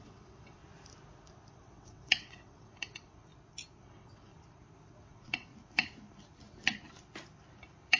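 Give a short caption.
Metal knife and fork clicking and scraping against a ceramic plate while cutting a chicken breast: about a dozen sharp, irregular clicks.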